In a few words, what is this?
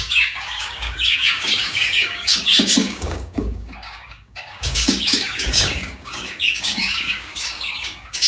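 budgerigar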